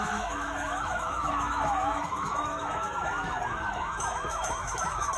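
Several emergency-vehicle sirens wailing and yelping over one another, with short steady horn-like blasts in between.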